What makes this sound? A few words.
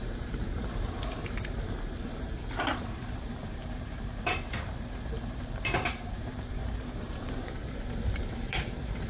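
simmering sauce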